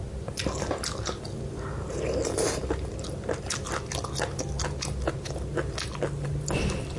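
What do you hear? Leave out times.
Close-miked chewing and crunching of mouthfuls of spicy Lao rice-noodle salad (tam khao poon) with raw vegetables, many short crisp crunches and mouth clicks in quick succession.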